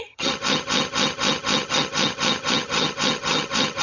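A wooden fire-drill stick spun rapidly against wood to start a fire: an even, rhythmic rubbing of about five strokes a second that begins just after a short laugh.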